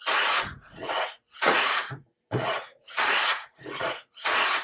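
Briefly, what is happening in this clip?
Stanley hand plane cutting a bevel along the edge of a clamped wooden board.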